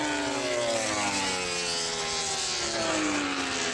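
Racing motorcycles going past at speed, their high-revving engine notes falling slowly and steadily in pitch.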